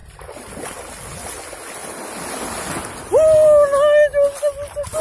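Small waves washing and breaking around the legs in shallow surf, with wind on the microphone. About three seconds in, a loud, steady high tone with overtones starts with a quick upward glide and holds to the end.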